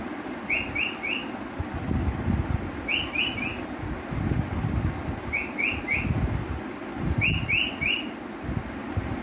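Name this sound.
parakeet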